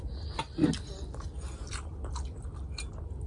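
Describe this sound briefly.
Close-up chewing and mouth sounds of a person eating garlic fried rice by hand.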